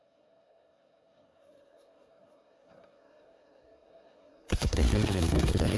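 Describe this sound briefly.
A faint steady hum.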